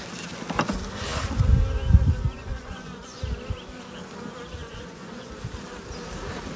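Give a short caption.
Honeybees buzzing around an opened top-bar hive: a faint, steady hum that wavers slightly in pitch. Scattered low thumps and a few clicks from handling come through.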